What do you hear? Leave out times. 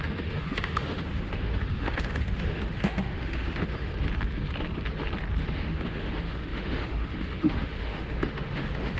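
Mountain bike tyres rolling and crackling steadily over a dry dirt-and-gravel trail, with wind rumbling on the camera's microphone.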